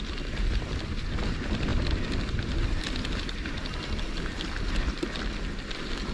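Mountain bike rolling down a dirt trail: wind rumble on the camera microphone, with the tyres crackling over the ground and small rattles from the bike. A high-pitched squeal starts near the end.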